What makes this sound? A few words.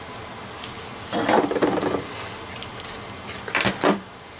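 tools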